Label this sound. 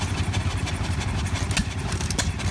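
steam whistle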